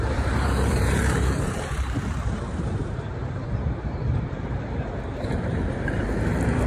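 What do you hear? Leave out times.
Road traffic.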